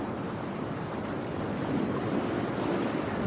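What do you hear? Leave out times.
Sea surf washing onto a beach.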